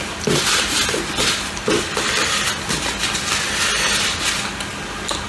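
Close-up eating sounds: chewing and wet mouth noises, with two sharper smacks about a half and one and a half seconds in.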